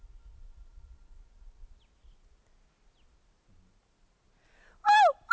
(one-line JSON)
{"title": "Echo leider nicht hörbar", "date": "2011-07-08 16:02:00", "description": "Echo ausprobiert, zweiseitig sogar, jedoch sehr leise und verzögert, Windgeräusche dominieren", "latitude": "46.37", "longitude": "7.68", "timezone": "Europe/Zurich"}